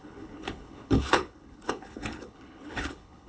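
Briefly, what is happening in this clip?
Chef's knife chopping bacon on a cutting board: several sharp knife strikes at irregular spacing, some in quick pairs, as the blade cuts through to the board.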